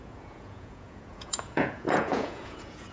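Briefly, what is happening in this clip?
Metal clicks and clinks of pliers and a brake-shoe lever, with its pin and retaining clip, being handled and squeezed into place on a rear drum brake shoe.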